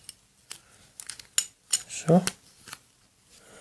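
Scattered small sharp clicks and taps from handling the plastic case of a COB LED carabiner light while the LED board with its wires is fitted back into it.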